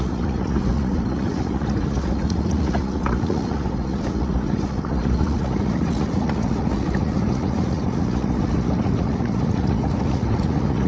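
A small fishing boat's engine idling with a steady low hum, with wind and water noise over it and a few faint ticks.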